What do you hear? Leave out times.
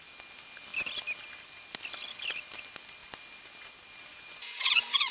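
Small screwdriver driving the bottom-panel screws of a Dell Inspiron 11 3000 2-in-1 laptop.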